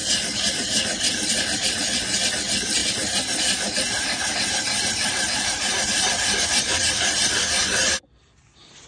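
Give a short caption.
A hand-held sharpening stone rubbed rapidly back and forth along the steel blade of an old P.S. & W. Co. drawknife, honing the edge.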